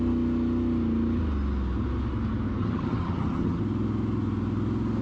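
ATV engine running under way on a trail, a steady engine note that drops to a lower pitch about a second in and holds there.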